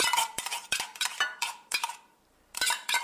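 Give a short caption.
Metal spoon clinking and scraping inside a tin can and against a glass casserole dish while the tomato sauce is scraped out: a run of sharp clinks and knocks, some of them ringing.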